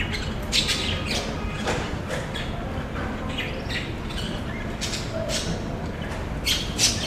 Cra., Bogotá, Colombia - Suba - Barrio Popular
Barrio Popular en la localidad de Suba (Suba los Monarcas)